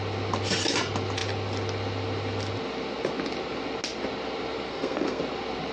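Plastic bottle handled while its cap is picked at by hand: scattered small plastic clicks, with a louder crinkly rustle about half a second in. A steady low hum underneath stops about halfway through.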